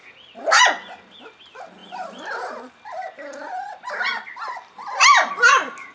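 Young puppies whining and yipping, with loud barks about half a second in and twice near the end.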